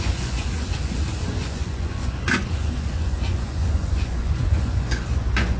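A spoon scraping and knocking against a brass pot while onion-tomato masala is stirred over a wood fire. There are scattered clicks, the sharpest about two and a half seconds in and another about five and a half seconds in, over a steady low rumble.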